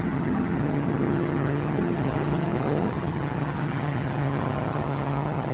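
Outdoor background rumble with a low, droning pitched hum on top that fades out about two and a half seconds in.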